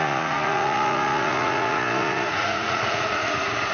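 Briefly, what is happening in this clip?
1994 Lincoln Mark VIII's 4.6-litre DOHC V8 making a full-load pull on a chassis dyno.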